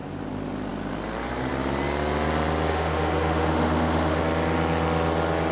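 Vittorazi Atom 80 two-stroke paramotor engine and propeller running in flight. Its note rises in pitch and grows louder over the first two seconds, then holds steady.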